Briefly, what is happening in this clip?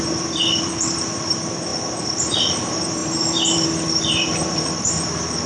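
Crickets and other insects chirping.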